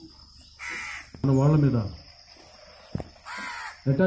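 A crow cawing twice, once about a second in and again near the end, with a man speaking briefly over a microphone in between.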